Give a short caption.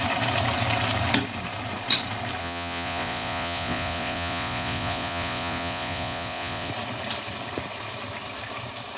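Bihon rice noodles and broth sizzling and bubbling in a stainless steel pot as they cook down, a steady hiss.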